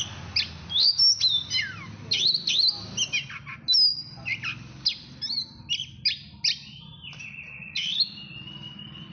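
Oriental magpie-robin (kacer) singing hard: a rapid, varied string of loud whistles, sweeping notes and harsh calls, with one long held whistle near the end. A steady low hum sits underneath.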